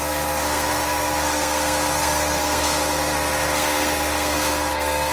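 Small airbrush compressor running with a steady electric hum, the faint hiss of the airbrush spraying paint over it. A small click about four and a half seconds in.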